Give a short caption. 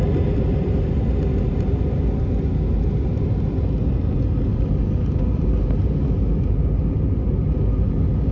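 Jet airliner engine and airflow noise heard from inside the cabin, a loud steady rumble.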